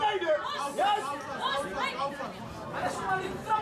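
Several voices talking and calling out over one another in a large hall, the chatter of spectators around the ring.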